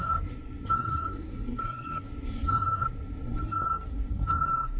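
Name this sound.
reversing alarm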